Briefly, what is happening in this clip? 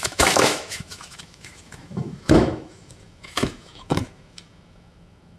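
A deck of large oracle cards being shuffled by hand: a fast run of card flicks and slaps in bursts.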